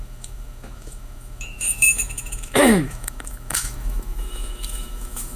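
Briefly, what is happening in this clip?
Plastic wrapper crinkling and tearing in rustling bursts.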